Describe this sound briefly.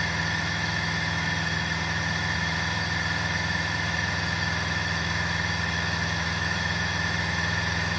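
Grumman American AA-1 Yankee's four-cylinder Lycoming piston engine and propeller droning steadily in flight, heard from inside the cabin. The pitch and level hold constant throughout.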